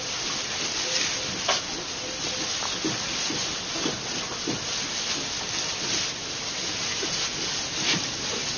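Newborn Tamworth x Large Black piglets rustling and shuffling through straw bedding, a steady crackle of dry straw, with short soft grunts now and then.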